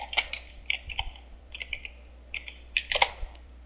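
Typing on a computer keyboard: a quick run of keystrokes, with a louder clack about three seconds in.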